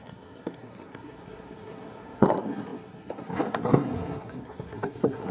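Handling noise from a boiler model's casing being opened: a sharp knock about two and a half seconds in, then rattling and scraping with another knock about a second later.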